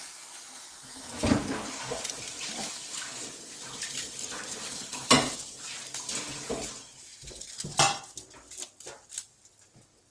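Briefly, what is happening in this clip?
Field mushrooms sizzling on aluminium foil on a hot ceramic hob, a steady hiss, broken by a few sharp clatters.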